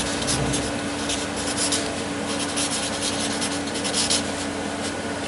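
Marker pen writing on paper: faint, irregular scratching strokes as words are written. A low steady hum sits underneath.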